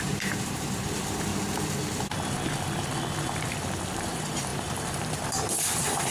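A spoon stirring barley-flour paste in a steel bowl, with a few light clinks. Then a pot of vegetables at a rolling boil: steady bubbling that swells louder and hissier about five and a half seconds in.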